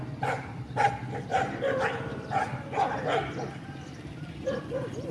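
Dogs barking at each other in a rapid run of sharp barks, about two a second, then a few short yelps near the end.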